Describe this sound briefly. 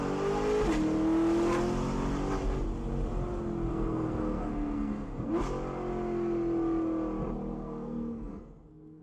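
C8 Corvette V8 through long-tube headers, high-flow cats and a catback exhaust, at wide open throttle: revs climb with quick upshifts, heard from inside the car with the windows down.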